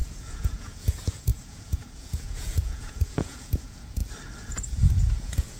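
Wind buffeting a phone's microphone: irregular low thumps and rumble, with a stronger gust about five seconds in.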